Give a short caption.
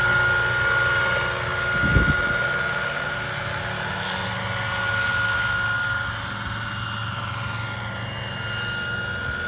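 A 1/5 scale electric radio-controlled Saunders-Roe Skeeter helicopter in flight, its electric motor giving a steady high whine over the noise of the three-bladed rotor.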